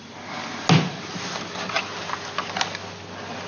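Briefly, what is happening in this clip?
A coax cable and its connector being handled: faint rustling and scraping with a few sharp clicks.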